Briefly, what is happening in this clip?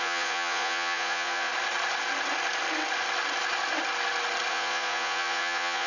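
Microlux 7x14 mini lathe running, spindle turning an aluminum block while a centre drill in the tailstock chuck drills a centre hole: a loud, steady machine whine with several fixed tones.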